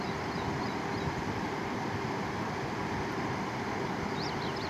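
Floodwater flowing steadily over a submerged road causeway: a continuous, even rush of water.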